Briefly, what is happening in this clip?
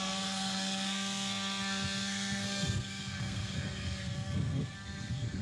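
Kalt Baron RC model helicopter's small O.S. glow engine running steadily at a high, even pitch in flight.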